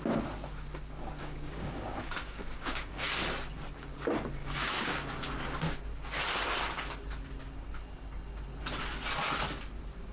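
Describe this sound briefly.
Rustling handling noise in several short swells.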